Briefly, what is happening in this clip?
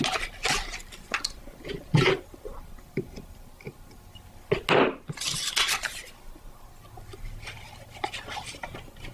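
Paper rustling with scattered small clicks and taps as a scrap of paper is worked in behind a stained-glass box's hinge.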